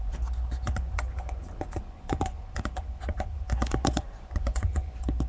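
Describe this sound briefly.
Typing on a computer keyboard: quick, irregular runs of key clicks broken by short pauses.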